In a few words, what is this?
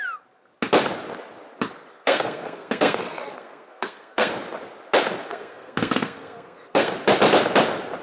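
fireworks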